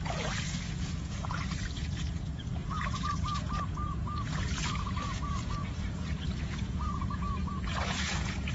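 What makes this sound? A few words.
bird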